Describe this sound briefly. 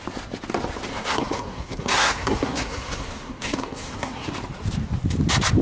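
Tennis ball struck with rackets and bouncing.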